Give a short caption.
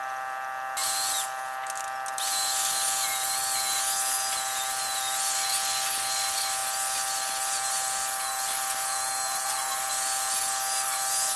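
Electric angle grinder running with a steady high whine while it scours rust off the steel crib frame.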